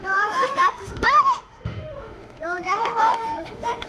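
Young children's voices talking and calling out, in two short bursts with a brief lull between them.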